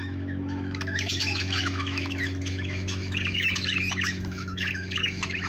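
Budgerigars chattering: a busy stream of short, high chirps and squawks starting about a second in, over a steady low hum.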